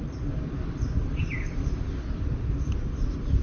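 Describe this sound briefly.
Small birds chirping in many short, high notes.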